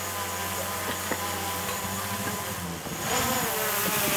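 A four-wheel-drive's engine running as it pushes through a shallow river crossing, with a steady motor hum. About three seconds in, the sound jumps louder, with water splashing and the engine note rising and falling.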